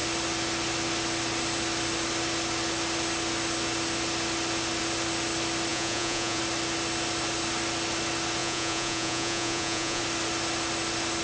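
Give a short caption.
Steady electrical hum, one pitched tone with fainter higher tones, over a constant hiss: the noise of a blank audio track, with no sound from the game itself.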